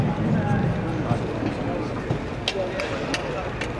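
Indistinct murmur of people talking, with four sharp camera-shutter clicks in the second half.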